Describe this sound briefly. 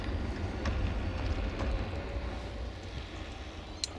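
Low, steady rumble of approaching 060-DA diesel-electric locomotives mixed with a bus driving past.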